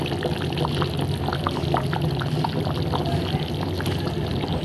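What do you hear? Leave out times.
Chicken curry gravy boiling in a pan after water has been added, a steady bubbling with many small irregular pops as bubbles break.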